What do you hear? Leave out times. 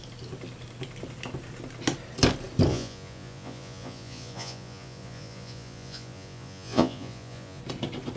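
Fingernails picking and scratching at a sticker on a mixer's painted top plate: scattered small clicks and scrapes.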